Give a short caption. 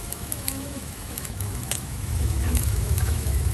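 Seafood sizzling and crackling over a grill fire, with scattered sharp pops.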